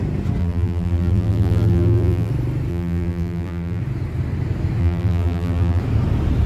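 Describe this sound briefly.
A motorcycle engine running low and steady.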